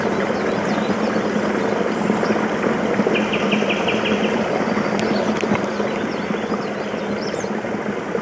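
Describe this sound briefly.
Water running and trickling steadily, with faint bird chirps.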